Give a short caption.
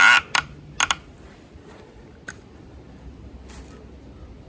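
A crow cawing in two runs.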